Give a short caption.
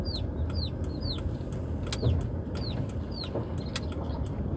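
Car cabin sound on the move.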